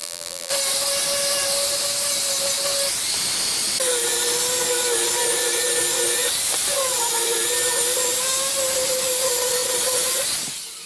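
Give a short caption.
Angle grinder with a sanding disc running and sanding curved pieces of wood: a steady motor whine over a loud hiss, the whine wavering in pitch as the disc presses into the wood.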